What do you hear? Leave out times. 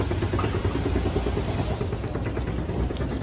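Steady rain noise outdoors with a continuous low rumble, unbroken throughout.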